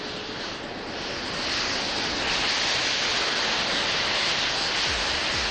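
Flames from thousands of burning matchsticks flaring up as a steady rushing noise that swells about halfway through. Low beats come in near the end.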